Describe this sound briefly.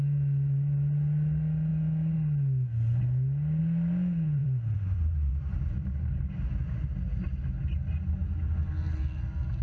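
Racing car engine heard from the open cockpit.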